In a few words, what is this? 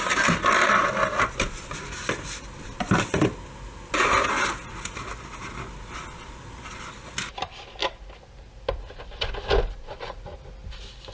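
packaging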